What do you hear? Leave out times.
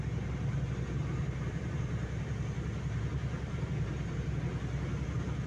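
Steady low rumble of a truck's engine and road noise heard from inside the moving cab.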